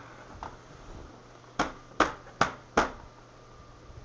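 Four sharp taps in quick succession, evenly spaced a little under half a second apart.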